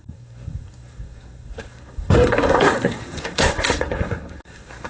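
A door bangs open with a loud thump about two seconds in, followed by a few more knocks and the rustle of people moving.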